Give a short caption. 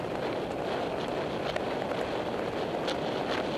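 Steady wind rush on the microphone of a rider's camera, with no breaks, from a horse moving fast.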